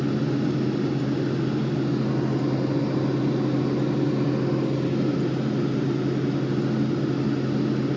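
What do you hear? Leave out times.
John Deere combine harvester running steadily while harvesting wheat: a constant low drone that holds the same pitch throughout.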